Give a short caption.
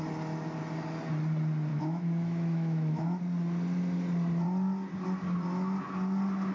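Car engine under hard driving, heard from inside the cabin, its note rising and falling as the throttle is worked on and off through the corners, with tyre squeal from drifting at times.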